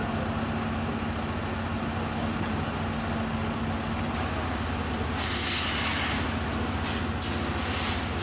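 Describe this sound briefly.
A steady low engine-like drone.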